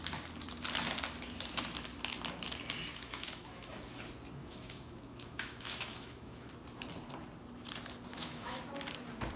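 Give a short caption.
Foil wrapper of a Pokémon card booster pack crinkling and tearing as it is opened by hand.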